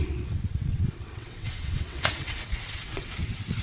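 Rustling of tomato vines and dry grass being pushed through and handled, over a low, uneven rumble, with one sharp click a little over two seconds in.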